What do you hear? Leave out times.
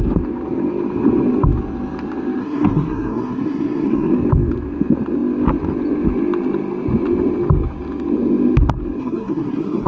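Underwater ambience in a shallow river.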